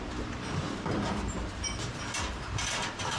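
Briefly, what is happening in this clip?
Metal knocking and rattling as a 1939 Ford transmission is worked against a flathead V8 while being lined up on a floor jack.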